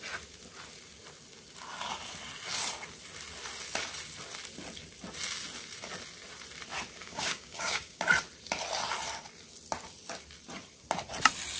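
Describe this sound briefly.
Metal spoon stirring and scraping a wet egg-and-mince mixture around a frying pan over a gas burner, with sizzling and many clicks of spoon on pan.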